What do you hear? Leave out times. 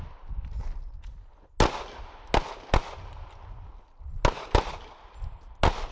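Handgun shots from several shooters firing at once, irregular single shots and quick strings that sometimes overlap.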